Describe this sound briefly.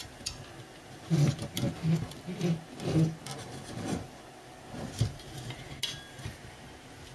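Handling noise from an opened computer power supply being turned over in the hands: scattered light clicks, taps and rattles from its metal case and circuit board.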